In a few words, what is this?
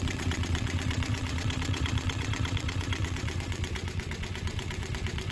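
boat engine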